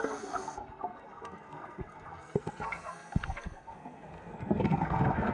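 Scuba breathing through a regulator underwater: a loud rush of exhaled bubbles at the start and again about four and a half seconds in. Between the two rushes there is a quieter, higher hiss of inhaling and a few sharp clicks.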